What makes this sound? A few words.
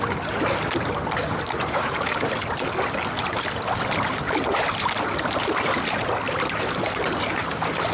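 paper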